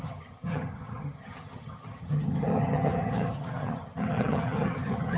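Small dog growling in low, drawn-out grumbles, several stretches one after another with the longest near the middle.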